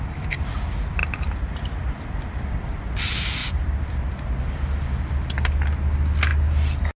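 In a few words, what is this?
spray can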